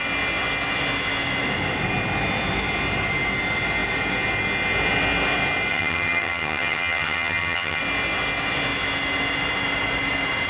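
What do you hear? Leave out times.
Jet airliner engines running loudly, with several steady high-pitched fan whines over a broad engine noise.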